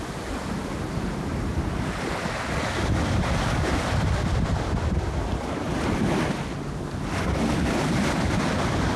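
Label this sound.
ocean waves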